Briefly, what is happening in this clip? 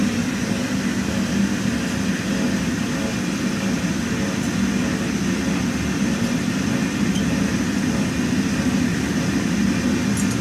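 A small hammer tapping on a metal casting pattern.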